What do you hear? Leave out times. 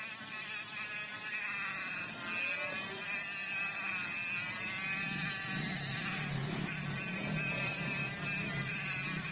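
A small high-speed electric motor running steadily with a constant hiss, its whine wavering up and down in pitch as if under changing load.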